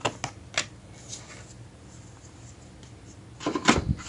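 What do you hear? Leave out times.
Baseball trading cards being handled on a wooden desk, faint: a few light clicks and flicks as cards are shuffled through the stack.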